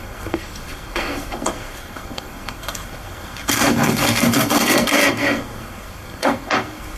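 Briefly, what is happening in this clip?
A knife sawing through a crisp toasted sourdough cheese sandwich on a wooden chopping board.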